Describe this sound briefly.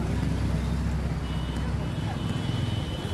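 Steady low motor rumble.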